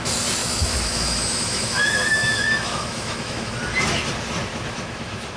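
Isuzu Cubic KC-LV380N bus's V8 diesel idling at a stop, heard from inside the bus. A hiss of compressed air runs for about two seconds, with a short high tone near its end, and a car passes about four seconds in.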